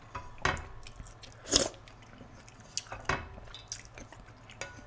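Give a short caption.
Slurping shrimp ramen noodles and chewing.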